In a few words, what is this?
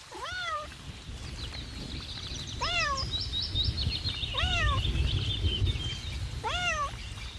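kitten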